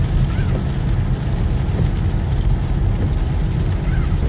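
Steady low drone of a car's engine and tyres on a wet highway, heard from inside the cabin.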